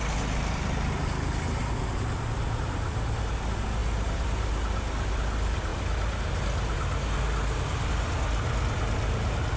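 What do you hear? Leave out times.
Vintage tractor engines running at low speed as the tractors pass one after another through a shallow ford, with water rushing and splashing around the wheels.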